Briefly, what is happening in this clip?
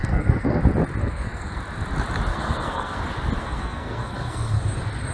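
Steady road traffic noise of cars passing on a busy city bridge, heard from a moving bicycle.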